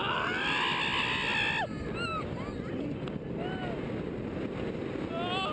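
Steel roller coaster ride heard from a rider's seat: a steady rush of wind and rumble of the train on the track, with a rider screaming for about two seconds at the start, the scream falling away, then a few short whoops and yells.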